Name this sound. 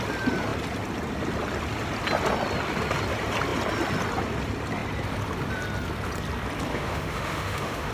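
ocean waves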